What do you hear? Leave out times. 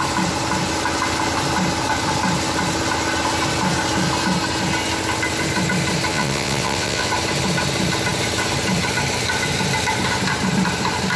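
Diesel engine of a VST Shakti MT 270 compact tractor, running steadily at idle with an even knocking beat.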